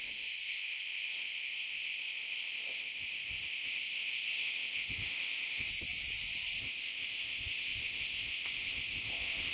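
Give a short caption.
A dense chorus of many cicadas singing in the pine trees: a very loud, steady, shrill buzz that never breaks.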